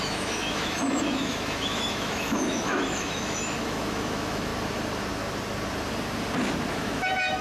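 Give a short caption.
Track-renewal train's engines and machinery running steadily as it moves slowly along the line.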